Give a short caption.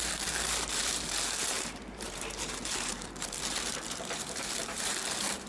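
Clear plastic bag crinkling and rustling as a camera lens is unwrapped by hand.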